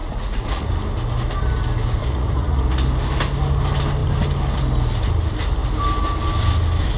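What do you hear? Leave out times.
Cabin sound on the upper deck of a KMB Alexander Dennis Enviro500 MMC double-decker bus: the Cummins L9 diesel engine and ZF EcoLife automatic gearbox running under way, a steady low drone whose pitch shifts as the bus drives on and slows to a stop.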